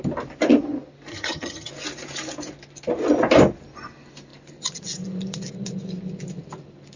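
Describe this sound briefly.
Rustling and clicking handling noises.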